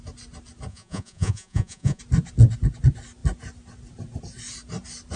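Rubber eraser scrubbed back and forth on drawing paper, rubbing out a pencil line: a soft, fast run of short scratchy strokes, about four or five a second.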